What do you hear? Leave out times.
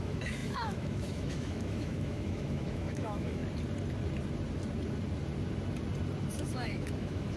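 Steady, loud low rumble of jet engines and rushing air, heard inside an airliner cabin.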